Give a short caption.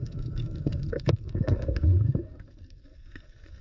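Water sounds picked up by a submerged camera.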